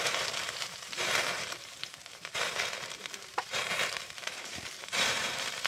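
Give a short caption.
Food frying in a pan, a steady sizzle full of small crackles and spatters.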